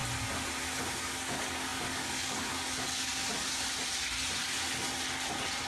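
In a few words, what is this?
milking machine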